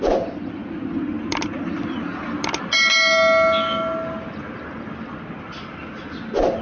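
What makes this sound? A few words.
metal clang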